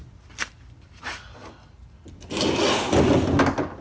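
A plastic kayak dragged across a concrete floor: a loud rough scrape lasting about a second and a half, starting about two and a half seconds in, after a sharp knock and a couple of lighter knocks.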